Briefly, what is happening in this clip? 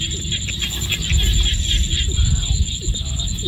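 Hands digging and squelching through soft wet mud in shallow water, with small scattered splashes. A steady, faintly pulsing high-pitched tone and a low rumble run underneath.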